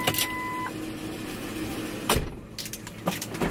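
Inside a car's cabin, a dashboard warning chime gives one steady beep of about a second over a low steady engine hum. A few knocks follow, the heaviest about two and a half seconds in.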